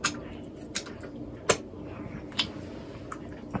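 Wet mouth clicks and smacks from a man licking food off his fingers and chewing: a few short, sharp clicks about a second apart, the loudest a little before the middle, over a faint steady hum.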